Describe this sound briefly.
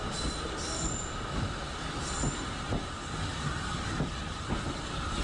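Heritage steam train running.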